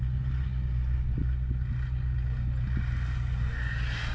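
Off-road 4x4's engine running at steady low revs on a rock-crawling stage. A rougher, higher noise swells in about three seconds in and fades just before the end.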